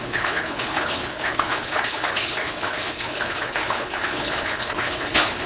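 Applause: many hands clapping in a dense, even patter, with a few louder single claps near the end.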